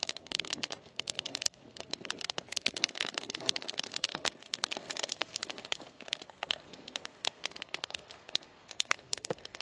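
Split firewood burning in a metal fire pit, crackling with many irregular sharp pops.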